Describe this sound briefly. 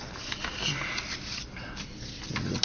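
A sheet of paper handled and folded by hand: rustling and crinkling with scattered sharp crackles.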